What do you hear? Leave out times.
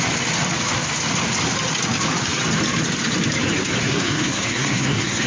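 Machinery running with a loud, steady noise.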